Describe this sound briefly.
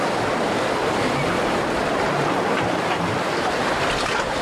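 Rough, churning inlet water: a loud, steady rushing of waves and current.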